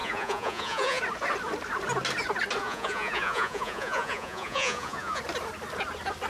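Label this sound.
chicken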